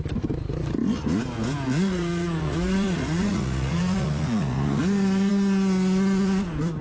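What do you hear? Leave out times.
Yamaha YZ125 two-stroke dirt bike engine under way, its revs rising and falling again and again.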